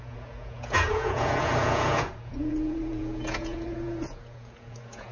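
Attempt to start a car on a weak, run-down battery: a burst of noise about a second in, lasting just over a second, then a steady hum for under two seconds; the engine does not catch.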